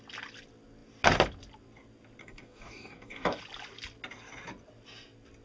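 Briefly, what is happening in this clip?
Knocks and clatters from pipe posts being handled and fitted under a solar panel frame.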